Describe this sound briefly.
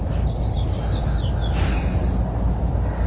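Small birds chirping in short, scattered calls over a steady low outdoor background rumble, with a few brief rustles close to the microphone.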